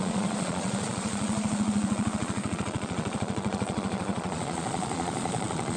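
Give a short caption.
Auto rickshaw engines running as three-wheelers drive through flood water, with the hiss and splash of water thrown up by the wheels.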